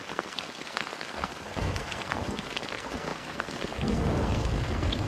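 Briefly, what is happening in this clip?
Steady freezing rain falling through the forest.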